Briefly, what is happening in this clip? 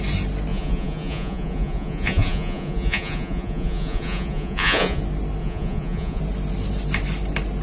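Kitchen knife cutting small tomatoes on a plastic cutting board: scattered sharp taps of the blade on the board.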